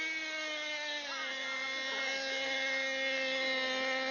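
Radio-controlled buggy's motor running at a steady high buzz, its pitch dropping a little about a second in and then holding.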